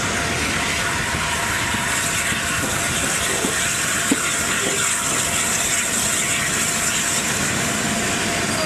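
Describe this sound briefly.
Steady running noise on the footplate of BR Standard class 8 Pacific No. 71000 "Duke of Gloucester" under way, a continuous mix of wheel, motion and steam noise.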